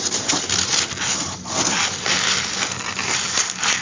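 Hand rummaging through a cardboard box full of polystyrene foam packing peanuts: steady rustling of the foam pieces against each other and the box, with many small irregular crackles.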